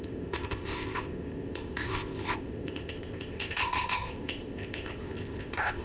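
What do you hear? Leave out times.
Measuring spoon and kitchen utensils clinking and tapping against a bowl and ingredient containers in scattered bursts while dry ingredients are measured out.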